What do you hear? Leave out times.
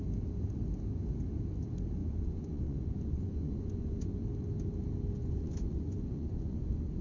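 Airliner cabin noise on final approach with the landing gear extended: a steady, even rumble of engines and airflow with a faint steady hum through it.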